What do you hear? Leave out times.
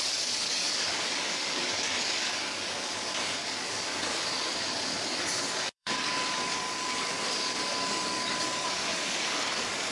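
PET bottle filling line running: continuous machinery noise with recurring bursts of hissing and a thin steady whine.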